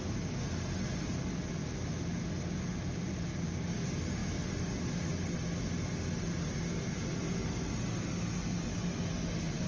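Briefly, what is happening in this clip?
Gas power burner of a Pacific Steel fire-tube steam boiler firing on its main flame just after lighting: a loud, steady rush of burner fan and flame with a low hum.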